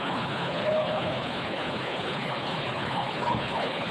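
Heavy rain falling steadily on a paved yard and garden plants, a dense even hiss with no let-up.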